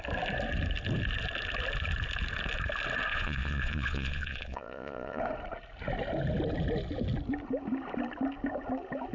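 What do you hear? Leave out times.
Water heard underwater while snorkelling.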